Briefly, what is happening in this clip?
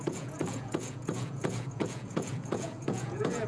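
Bhakri dough being patted flat by hand in a metal plate.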